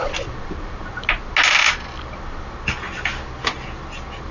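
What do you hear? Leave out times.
Handling noise: a scattered run of light clicks and taps with two short rustling bursts.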